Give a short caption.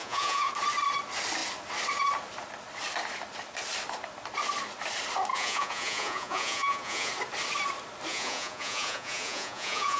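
Adhesive lint roller rolled in quick strokes over a sleeve and trouser leg, a sticky rubbing rasp with faint squeaks on each stroke.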